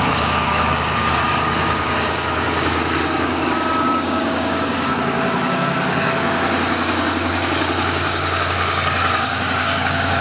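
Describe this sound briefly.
Diesel-hauled passenger train arriving at the platform, its engine note dropping as it slows.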